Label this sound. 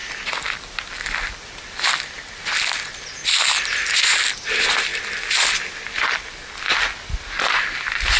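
footsteps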